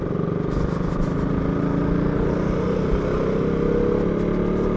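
Sport motorcycle engine running steadily under the rider, its pitch and level rising slightly as it gently picks up speed, with road noise beneath.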